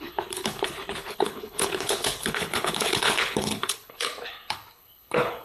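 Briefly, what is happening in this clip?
Pocket knife blade cutting round a thin plastic drinks bottle to take its bottom off.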